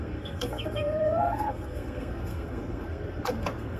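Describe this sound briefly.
Hens feeding from a barrel feeder with plastic ports.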